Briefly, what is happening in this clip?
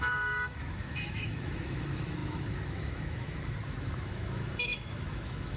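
Road traffic with a heavy, steady low rumble, heard from a moving vehicle.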